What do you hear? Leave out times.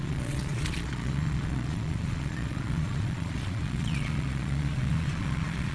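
A steady low engine-like hum in the background.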